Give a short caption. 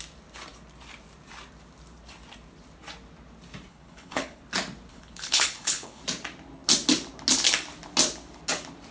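Homemade slime being stretched, folded and kneaded by hand, giving an irregular run of short pops and crackles as it is worked.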